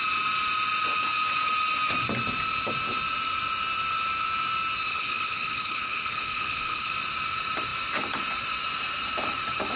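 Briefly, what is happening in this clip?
Steady high-pitched insect chorus, several shrill tones held level.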